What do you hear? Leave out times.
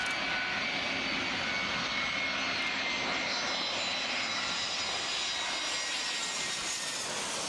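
Twin-engine jet airliner passing low overhead on final approach with its landing gear down.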